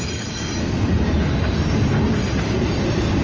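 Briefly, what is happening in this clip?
Double-stack intermodal freight cars rolling past close by, with a coal train moving on the track behind: a loud, steady rumble and clatter of steel wheels on rail, with thin high-pitched wheel squeal coming and going.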